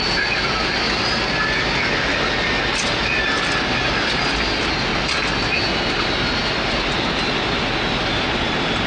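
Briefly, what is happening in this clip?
Steady cockpit noise of a Boeing 767 on final approach, an even rush at a constant level.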